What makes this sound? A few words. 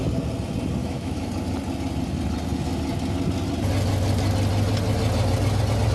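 truck engine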